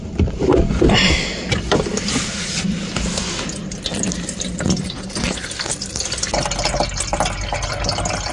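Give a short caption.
Knocks and clatter as a metal kettle is handled and set in place.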